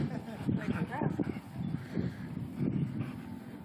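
Two dogs growling in play while wrestling over a balloon, in short irregular bursts, with a brief higher whine about a second in.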